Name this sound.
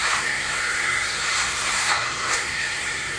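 hair clipper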